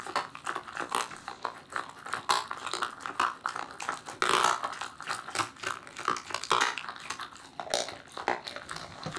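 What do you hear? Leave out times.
Welsh corgi chewing and crunching a piece of raw chicken: irregular wet crunches and snaps.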